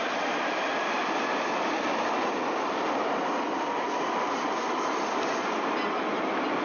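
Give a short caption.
Tram running through the underground station: a loud, steady running noise that holds evenly throughout.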